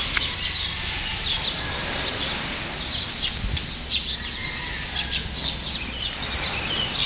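Small birds chirping in short, scattered calls over a steady low rumble of outdoor ambience, with a soft knock about three and a half seconds in.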